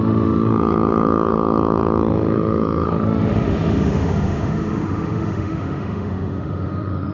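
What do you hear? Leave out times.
Road traffic driving past close by on a bridge.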